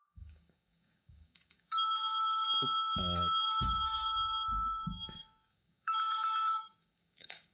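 Mobile phone ringtone sounding twice: a long ring of several steady tones, then a short ring cut off as the call is answered. Low thumps and rustling from handling run underneath.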